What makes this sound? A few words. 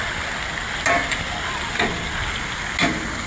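exercise machine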